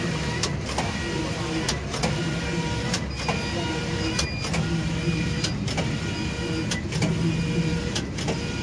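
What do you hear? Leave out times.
Tongxing TX280TI 18-gauge computerized flat knitting machine making collars.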